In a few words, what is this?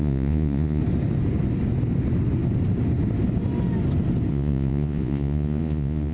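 airliner cabin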